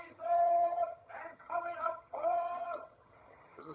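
A man's voice calling out long, drawn-out hails in four or five held phrases: a shipboard lookout hailing the deck on sighting another ship.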